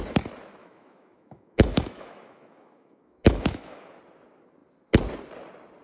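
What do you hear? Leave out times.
Consumer firework cake (multi-shot battery) firing.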